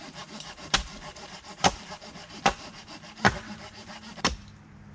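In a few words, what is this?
hatchet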